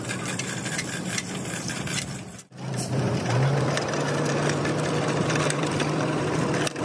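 A machine hums steadily with scattered clicks and knocks. The sound drops out suddenly about two and a half seconds in, then comes back louder with the hum slightly higher.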